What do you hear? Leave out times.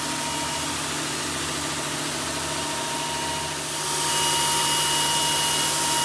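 Powered-up Polar 92X guillotine paper cutter running without cutting: a steady machine hum with constant whining tones.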